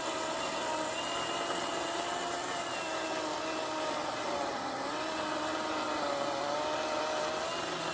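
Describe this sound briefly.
Ryobi ONE+ 18V HP brushless 10-inch cordless chainsaw, on a 4 Ah battery, cutting through a dry log. Its motor and chain whine dips and wavers in pitch as the chain loads up in the wood.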